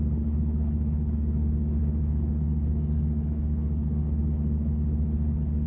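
Steady low hum of an idling car engine heard from inside the cabin, unchanging throughout.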